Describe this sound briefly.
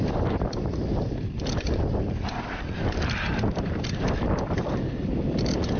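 Mountain bike descending a dirt trail at speed: wind rushing over the camera microphone and tyres rumbling over dirt and leaves, with rapid rattles and clicks from the bike over bumps.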